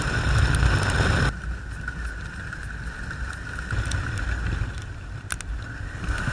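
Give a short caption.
Adventure motorcycle being ridden along a dirt forest track, its engine running steadily under the rider.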